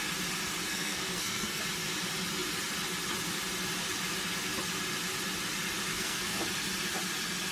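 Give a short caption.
Steam locomotive standing at a platform with a steady, loud hiss of escaping steam.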